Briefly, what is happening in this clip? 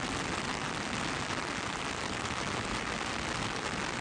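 Heavy rain falling steadily.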